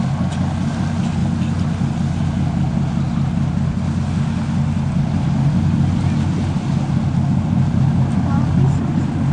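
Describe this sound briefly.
The engine of a glass-bottom tour boat running offshore.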